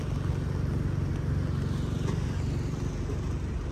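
Steady noise of a rainy city street: traffic rumbling on wet roads with the hiss of rain.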